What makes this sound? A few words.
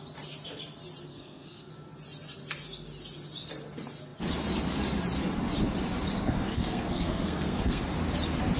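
bird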